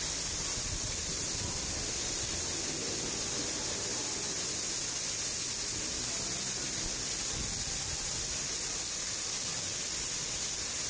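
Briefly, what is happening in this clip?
Fountain jets splashing back into a shallow pool: a steady, even hiss of falling water.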